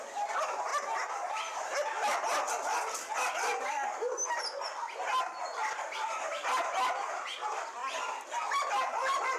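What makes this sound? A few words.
dog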